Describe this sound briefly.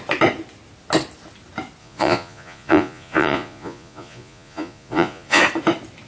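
A utensil clinking and scraping against a glass bowl while diced raw chicken is mixed with egg and cornflour.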